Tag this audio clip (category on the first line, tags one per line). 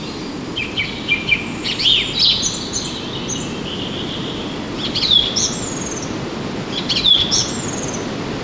Soundscapes > Nature
natural-soundscape
field-recording
raspberry-pi
soundscape
Dendrophone
alice-holt-forest
data-to-sound
phenological-recording
sound-installation
nature